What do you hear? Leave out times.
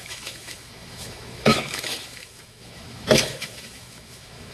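Vintage Russian Topor axe chopping into a frozen hardwood log.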